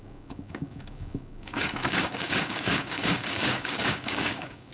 Sound effects > Objects / House appliances
Plastic bottle small amount of water, open close cap,pickup, shake light/medium/hard, slide, squeeze
Opening plastic bottle cap, shaking it medium/light/hard, delayed shake, spinning lower half, squeeze, sliding on fabric(mousepad). Recorded from 10-30cm away from the microphone(slide motion) with a XLR MV7.
bottle, pickup, plastic, plastic-bottle, shake, slide, water